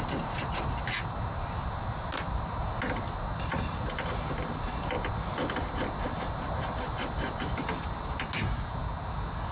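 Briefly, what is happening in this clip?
Scattered small clicks and knocks of a truck's door speaker being worked loose from the door panel by hand.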